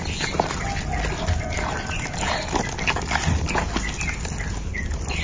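Wet corn fritter batter, just thinned with water, being stirred: irregular soft sloshing.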